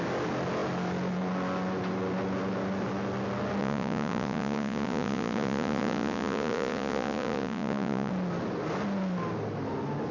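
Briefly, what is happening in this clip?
Race car's engine heard from inside the stripped cabin, running hard at high revs that climb slowly.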